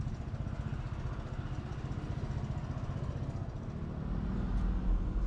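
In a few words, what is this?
road traffic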